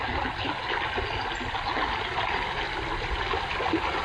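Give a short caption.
Steady rush of a small creek's rain-swollen water flowing past the bank.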